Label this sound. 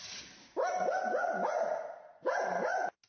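dog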